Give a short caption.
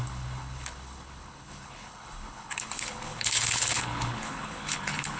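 Plastic bag of stone powder rustling and crinkling as it is handled and opened.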